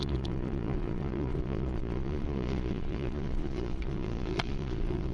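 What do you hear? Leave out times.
Road noise of a car driving on a highway.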